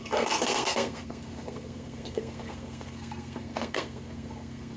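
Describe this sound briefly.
A pointed steel tool scraping and clicking on a brass clock plate over a steady low hum.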